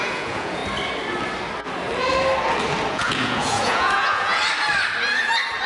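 A handball bouncing and thudding on a sports hall floor amid girls' shouts, echoing in the large hall.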